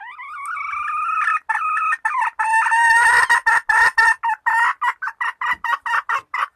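Junglefowl hen calling: one drawn-out note of about a second and a half, then a run of short clucking notes, about five a second, that grow louder, then quicken and stop abruptly near the end. Played as a lure call, presented as a hen calling to mate.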